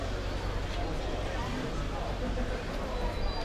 Ascolto il tuo cuore, città. I listen to your heart, city. Several chapters **SCROLL DOWN FOR ALL RECORDINGS** - “Outdoor market in the square one year later at the time of covid19”: Soundwalk
“Outdoor market in the square one year later at the time of covid19”: Soundwalk
Chapter CLXIX of Ascolto il tuo cuore, città. I listen to your heart, city.
Friday, April 23rd 2021. Shopping in the open air square market at Piazza Madama Cristina, district of San Salvario, Turin, one year after the same walk on the same date in 2020 (54-Outdoor market in the square); one year and forty-four days after emergency disposition due to the epidemic of COVID19.
Start at 11:27 a.m., end at h. 11: 43 a.m. duration of recording 16’23”
The entire path is associated with a synchronized GPS track recorded in the (kml, gpx, kmz) files downloadable here: